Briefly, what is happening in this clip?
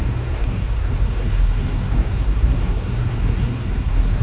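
Steady low rumble with a faint, steady high whine above it.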